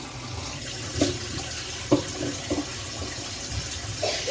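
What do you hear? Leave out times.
Kitchen faucet running steadily into a stainless steel sink as dishes are rinsed under the stream, with a few knocks.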